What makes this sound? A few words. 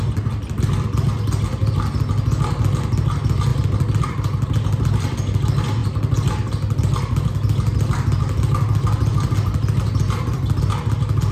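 engine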